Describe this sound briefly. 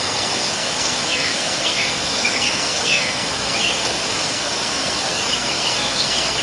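Evening outdoor ambience by a lake: a steady high insect trill with clusters of short bird chirps and calls coming and going.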